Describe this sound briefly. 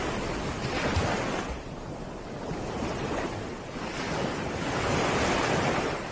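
Ocean surf breaking and washing up a sandy beach, the rush of water swelling and easing several times.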